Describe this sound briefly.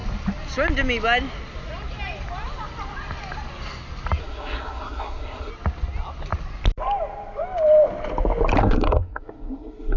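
Children jumping and splashing into a swimming pool.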